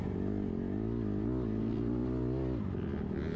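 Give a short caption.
Dirt bike engine being ridden hard, revving up and dropping back over and over.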